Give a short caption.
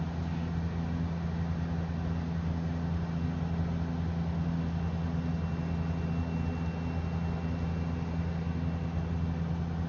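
Okuma Captain L-470 CNC lathe running, a steady hum with several low steady tones and a few faint clicks.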